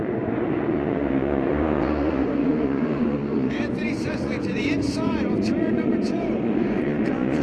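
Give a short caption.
A field of V8-powered modified race cars racing in a pack, their engines running loud and continuous, the pitch rising and falling again and again as the cars accelerate down the straights and lift into the turns.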